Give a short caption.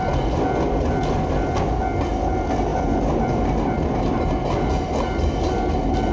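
Japanese level-crossing warning bell ringing steadily in quick regular pulses while an Iyotetsu Takahama Line electric train rolls across, its wheels clattering on the rails.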